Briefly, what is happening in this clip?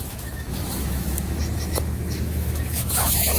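A German shepherd whimpering and whining, with scuffing and rustling in dry fallen leaves.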